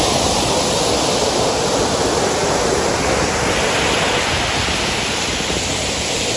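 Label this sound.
ocean waves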